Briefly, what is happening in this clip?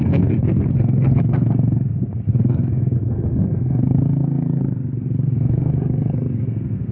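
Small motorcycle engine running steadily at low speed, heard from on the bike itself, with people's voices around it.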